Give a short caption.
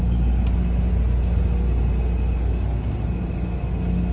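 Steady low rumble of street traffic, with a faint steady high whine and a few light clicks.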